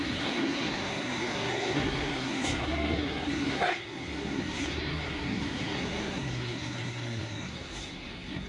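Light box truck's engine running and revving unevenly as the truck drives off and away, over a steady hiss from the wet road. A short, sharp sound with a quickly falling pitch comes about halfway through and is the loudest moment.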